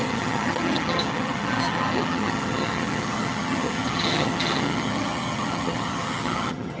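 A boat engine running at a steady pitch across the water, with faint voices over it. It cuts off abruptly near the end.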